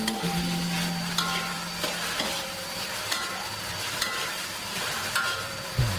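Beef and diced vegetables sizzling in a metal wok while a spatula stirs and scrapes them, with frequent irregular clicks of the spatula against the pan.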